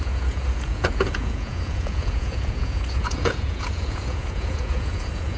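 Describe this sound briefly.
Scale RC crawler truck clambering over wet wooden planks, with a few short knocks and clicks from its tyres and chassis on the wood over a steady low rumble.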